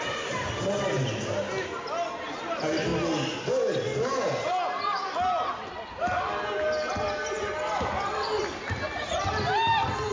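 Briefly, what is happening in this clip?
A basketball bouncing on a wooden gym floor, with voices of players and spectators echoing in a sports hall.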